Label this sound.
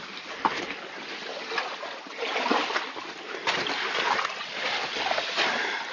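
waves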